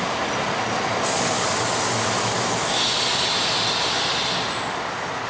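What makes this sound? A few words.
railbus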